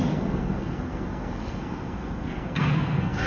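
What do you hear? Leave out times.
A hard-shell briefcase knocking and thudding on a concrete floor.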